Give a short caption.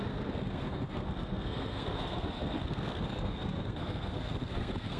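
Wind rushing over the microphone and a Honda CBR250R's single-cylinder engine running hard at high speed, steady in level.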